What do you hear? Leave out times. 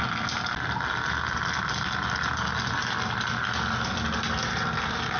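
Portable EDM machine and its water pumps running: a steady, fast crackle of sparking over a constant pump hum.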